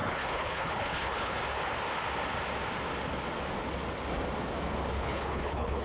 竹湖村, Changbin Township - Thunder and waves
Sound of the waves, Traffic Sound, Thunder
Zoom H2n MS+XY